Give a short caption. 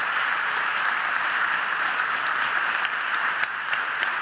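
Sustained applause from a large audience: a loud, steady wash of many hands clapping that starts right after a speech ends.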